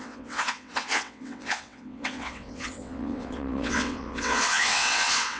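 Hitachi 14.4 V cordless circular saw, held in the hand and test-run: a run of clicks and knocks as it is handled, then its motor whirs up about four seconds in and runs loudly with the blade spinning free.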